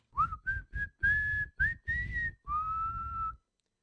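A run of about seven short, breathy whistle notes. The pitch steps up from note to note, each note slides up quickly as it starts, and the run ends on one longer, lower note.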